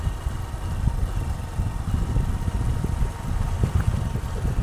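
Wind buffeting the microphone: a loud, irregular low rumble.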